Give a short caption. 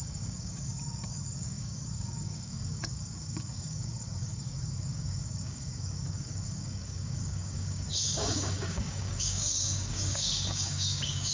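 Steady, high-pitched drone of insects, one unbroken tone, over a low steady rumble.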